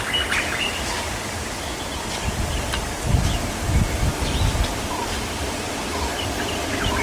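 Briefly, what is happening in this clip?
A motorcycle engine running as it approaches, growing steadily louder.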